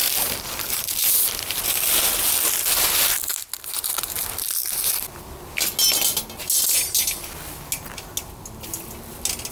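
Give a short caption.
Plastic wrapping crinkling and tearing as it is stripped off a metal plant support.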